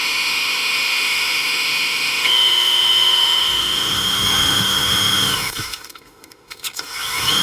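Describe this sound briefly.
Metal lathe running while a carbide-insert tool turns a spinning metal part: steady machining noise with a high whine.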